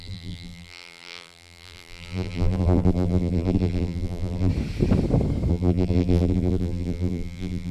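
Loud, fluttering low rumble of noise on the microphone, starting about two seconds in and fading near the end, over a faint steady high tone.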